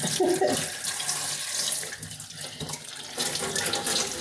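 Water running from a tap as hands are rinsed under it, easing off about two seconds in and picking up again near the end.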